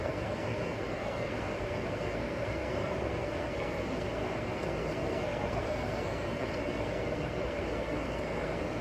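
Steady cabin noise of a car being driven: an even hum of engine and road noise inside the car.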